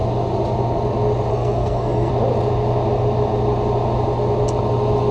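Steady low mechanical hum with a faint constant tone above it, typical of building ventilation running; a few faint ticks sound near the end.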